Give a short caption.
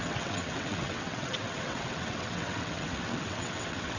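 Steady background noise, an even hiss from the room and microphone.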